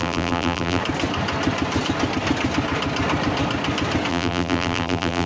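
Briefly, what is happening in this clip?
Tractor engine running with a steady, rapid chugging.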